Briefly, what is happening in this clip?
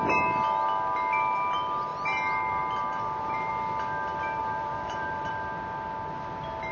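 Wind chimes ringing in strong wind, many notes struck over and over and left to ring into each other.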